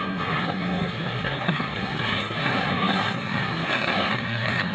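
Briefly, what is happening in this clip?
Demolition derby cars' engines revving hard, the pitch falling and climbing again several times as the cars back up and push against each other.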